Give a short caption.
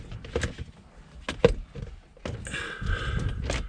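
Handling noises as a metal can is wedged up under the deck against the cleat bolts' backing plate: a few sharp knocks and clicks, and the links of the anchor chain clinking as it is pushed aside.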